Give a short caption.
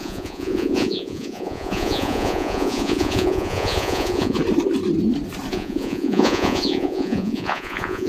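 A flock of domestic pigeons cooing together in their loft: continuous, overlapping low coos from many birds at once.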